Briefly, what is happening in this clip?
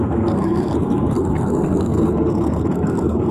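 Steady jet engine and airflow noise of a jet airliner climbing after takeoff, heard from inside the passenger cabin.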